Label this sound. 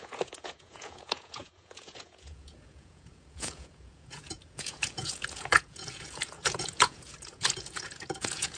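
slime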